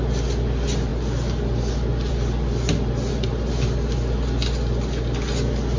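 Hands pressing pastry crust edges down onto foil pie tins: soft rustling and scraping with scattered light crinkly ticks, over a steady low hum.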